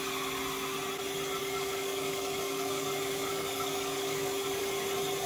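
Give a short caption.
Band saw running and cutting through rounds of log, a steady motor hum with the rasp of the blade in the wood.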